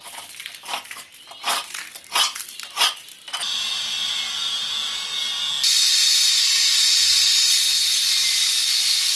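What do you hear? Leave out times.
Angle grinder with a cutting disc cutting through steel welds on a Land Rover Series 1 rear axle housing.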